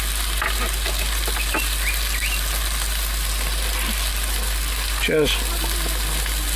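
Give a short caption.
A burger patty sizzling in a frying pan on a camp stove, with a few sharp clicks.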